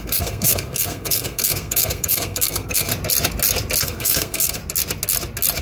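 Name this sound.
ratchet wrench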